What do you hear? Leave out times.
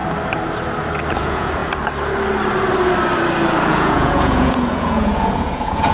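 Street traffic: a motor vehicle drives past.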